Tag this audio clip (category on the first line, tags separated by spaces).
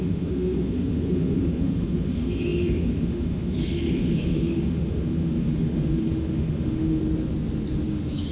Soundscapes > Nature
natural-soundscape alice-holt-forest sound-installation Dendrophone weather-data soundscape data-to-sound phenological-recording nature artistic-intervention field-recording raspberry-pi modified-soundscape